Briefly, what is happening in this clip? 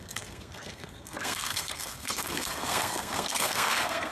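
A hooked catfish splashing in shallow river water as it fights and is landed at the bank.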